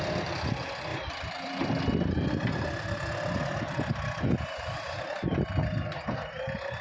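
JCB 3DX backhoe loader's four-cylinder diesel engine running as the machine lifts its empty front loader bucket and reverses away.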